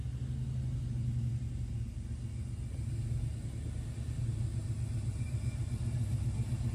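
The engine of a red early-1970s Dodge Charger rumbling deeply as the car rolls slowly across grass, growing louder as it approaches.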